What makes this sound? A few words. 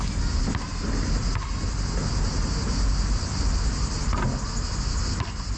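basketball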